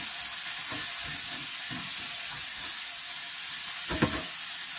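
Ground chicken and green beans sizzling in a nonstick frying pan just after soy sauce has gone in, with a plastic spoon stirring and scraping through them. The sizzle is a steady hiss.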